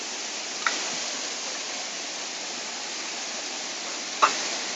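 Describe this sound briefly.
Steady rush of a fast stream tumbling over rocks, with six sharp metallic clinks of a spoon knocking against the rim of a large metal cooking pot during stirring.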